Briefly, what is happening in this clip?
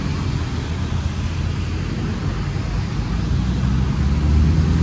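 Bus engine running, with a steady hiss of rain and wet road throughout.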